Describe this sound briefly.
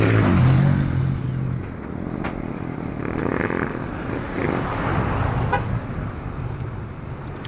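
Road traffic passing: motorcycles and cars going by one after another, each swelling and fading.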